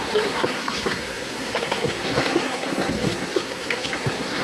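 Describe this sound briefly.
Rowing a small rowboat with oars: water splashing and swishing as the blades dip and pull, water lapping against the hull, and short knocks at irregular intervals.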